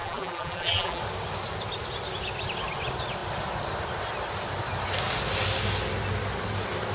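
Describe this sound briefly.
Steady background ambience: a low hum under a soft hiss.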